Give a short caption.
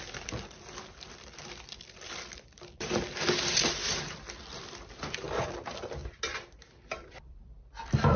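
Plastic packaging being crinkled, rustled and torn in irregular bursts: a plastic mailer bag, bubble wrap and plastic-wrapped food packs being handled and unwrapped.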